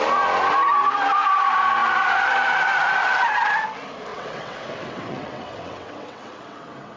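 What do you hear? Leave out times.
Alfa Romeo Giulia's turbocharged four-cylinder engine revving as the car spins its rear tyres in a donut with traction control switched off.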